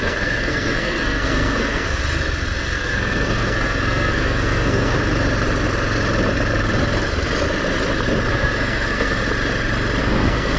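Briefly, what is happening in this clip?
Motorcycle engine running steadily at low speed on a rough dirt track, with a steady high whine over the engine note.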